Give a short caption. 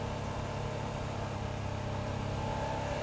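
KTM 1290 Super Adventure's V-twin engine on the move, heard from the bike.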